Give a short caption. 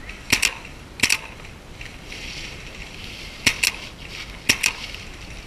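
Intense Autococker paintball marker firing close to the microphone.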